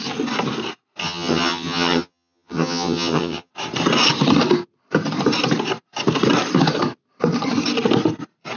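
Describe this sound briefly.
Metal bench plane cutting along an old, grimy wooden workbench top, taking off the dirty surface layer.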